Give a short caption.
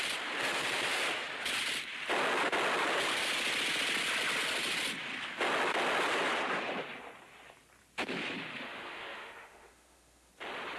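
Machine-gun fire in several long bursts, one after another.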